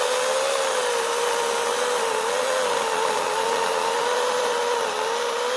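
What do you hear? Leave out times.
Battery chainsaw's electric motor whining under load as the chain cuts through a fallen log, the pitch dipping and recovering as the chain bites.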